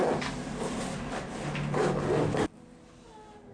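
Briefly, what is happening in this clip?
Hands handling a fabric paint pouch, rustling, with a zipper being pulled.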